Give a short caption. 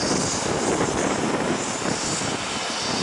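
Twin jet engines of a Boeing 777 Freighter running as it taxis, a steady jet noise with a low hum and high whine, mixed with wind on the microphone.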